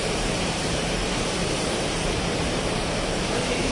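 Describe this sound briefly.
Gravity-feed air spray gun laying down the colour coat on a car bumper: a steady hiss of compressed air and atomised paint.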